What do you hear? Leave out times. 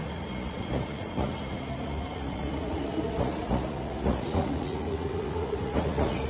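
SMRT MRT train pulling away along the elevated track, its traction motors whining in a slowly rising pitch as it gathers speed. Its wheels click sharply and repeatedly over rail joints and points.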